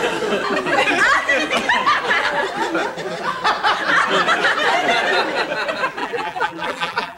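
Studio audience laughing, a crowd of many voices that thins out over the last few seconds.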